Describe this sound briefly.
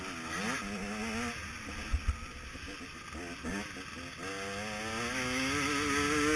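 KTM 150 SX two-stroke motocross engine heard from the rider's onboard camera, revving up and dropping back again and again as the throttle opens and closes and the gears change, with a few short knocks along the way.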